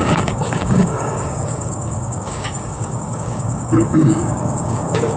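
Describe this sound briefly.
A steady high-pitched insect-like buzz.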